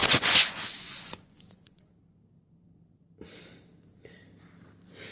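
Handling noise on the camera's microphone as the camera is knocked over: a loud rush of rubbing and clicks for about a second, then faint scuffs.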